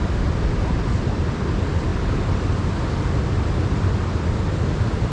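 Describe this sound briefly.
Fast river water rushing over rocks in a wooded gorge below a waterfall: a loud, steady, unbroken rush of water.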